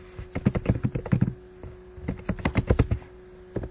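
Typing on a computer keyboard: two quick runs of keystrokes about a second each, with a short pause between.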